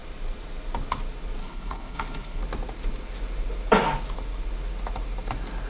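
Typing on a computer keyboard: irregular, quick key clicks as code is entered. A short breathy noise about four seconds in is the loudest moment.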